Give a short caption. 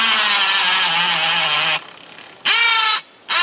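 Electric winch motor whining as it pulls a felled tree. It cuts out and restarts several times in short pulls, and its pitch sags and wavers as it strains under the load.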